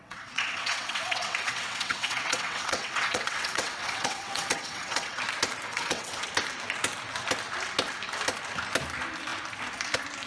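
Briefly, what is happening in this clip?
Scattered applause from several people.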